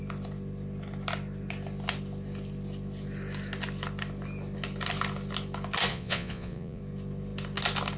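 A baking powder sachet crinkling as it is handled and torn open, in a few scattered rustles, the loudest about six seconds in and again near eight seconds, over a faint steady hum.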